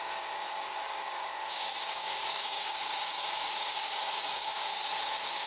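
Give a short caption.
Airbrush spraying grey paint.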